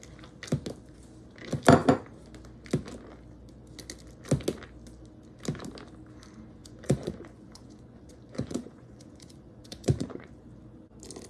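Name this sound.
spoon and bowl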